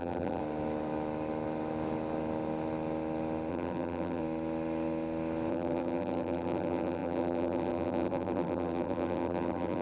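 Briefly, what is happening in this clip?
2017 SSR SR125 pit bike's single-cylinder four-stroke engine pulling away under throttle.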